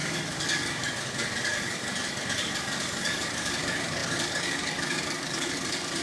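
Buda engine of a 1918 Turner Simplicity 14-28 tractor running steadily on its first start after being rebuilt.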